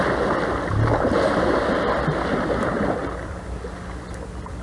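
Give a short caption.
Rustling and crunching of dry grass as a nearby African elephant tears it up to feed.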